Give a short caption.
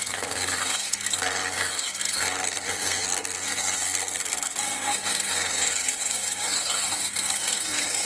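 A skew chisel cutting a long wooden spindle spinning on a wood lathe, a steady loud hiss of shavings peeling off over the lathe's low motor hum.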